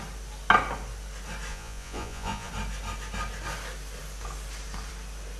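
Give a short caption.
Spatula rubbing and scraping against a frying pan under a pancake.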